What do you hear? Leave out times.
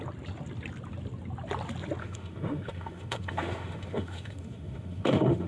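Water lapping softly around a small drifting wooden fishing boat, with scattered faint ticks.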